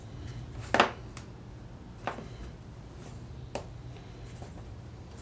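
Small pine drawer pieces knocking against each other and the wooden workbench as they are handled and pressed together: a sharp knock about a second in, then a few softer knocks and ticks, over a low steady hum.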